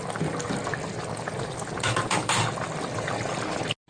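Dal and meat simmering in a metal pan with a soft, steady bubbling, and a spatula knocking against the pan three or four times about two seconds in. The sound cuts off suddenly near the end.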